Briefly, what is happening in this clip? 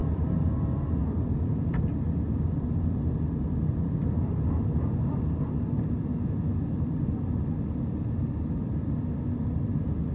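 Airbus A320 cabin noise during the climb after takeoff, heard inside the cabin over the wing: a steady engine rumble and airflow noise.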